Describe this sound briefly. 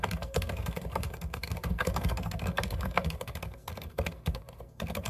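Deck Francium mechanical keyboard with silent red (low-noise linear) switches and PBT keycaps being typed on steadily, a dense run of keystrokes with a few short pauses. The switches are stock, not lubricated.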